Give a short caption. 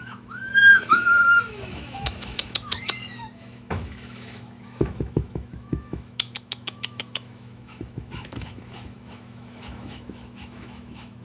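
Siberian husky puppies playing.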